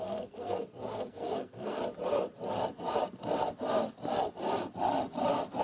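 Hand saw cutting through a wooden board in steady back-and-forth strokes, about three a second, growing a little louder toward the end.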